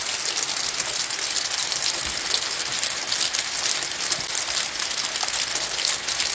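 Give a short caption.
Steady rain falling on wet pavement, a soft hiss with many small drops pattering.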